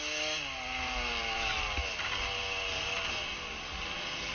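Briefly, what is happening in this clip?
Vintage motocross bike engine running hard on an on-board camera, its pitch climbing and dropping as the rider works the throttle through the gears, with wind rumbling on the microphone.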